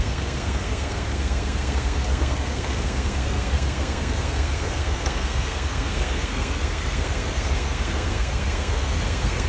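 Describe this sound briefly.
Steady rain, an even dense hiss, over a low rumble.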